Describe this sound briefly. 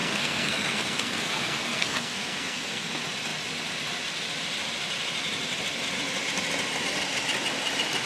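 Several battery-powered Plarail toy Shinkansen trains running on blue plastic track: a steady whir of small motors and gears with wheels rattling over the track.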